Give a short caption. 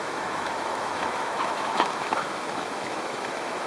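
A Labrador and a Doberman running and scuffling over dry, straw-covered ground: paw footfalls and scuffs over a steady hiss.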